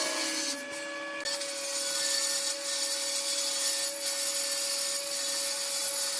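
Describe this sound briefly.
Jointer on a combination jointer-planer running, its cutter head planing a wide board pushed along the fence. A steady machine hum sits under the hiss of the cut.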